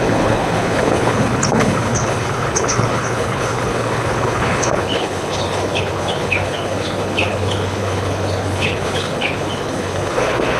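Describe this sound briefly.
Outdoor ambience of birds chirping in short, scattered calls over a low, steady hum.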